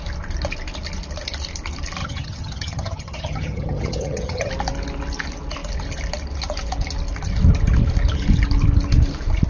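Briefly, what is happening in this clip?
Small submersible fountain pump spraying a jet of water that splashes and drips back into a shallow metal basin, a steady mix of splashing and trickling. Several louder low rumbles come and go over it.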